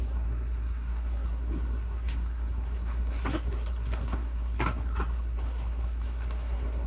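Steady low hum of a running window air conditioner, with a few short knocks and rustles from things being handled in the laptop's cardboard box, the loudest about halfway through.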